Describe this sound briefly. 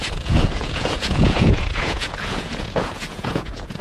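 Wind buffeting the microphone in uneven gusts, with scattered crackling.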